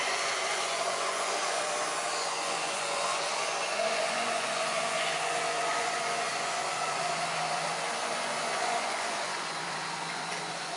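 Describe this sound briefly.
Model railway train running on the track, its small electric motor whirring steadily with the rolling rattle of its wheels.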